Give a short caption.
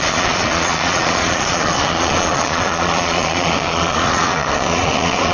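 Twin Rolls-Royce Avon turbojets of an English Electric Lightning running at taxi power.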